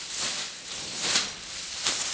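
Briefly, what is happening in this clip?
Rhythmic handling noise.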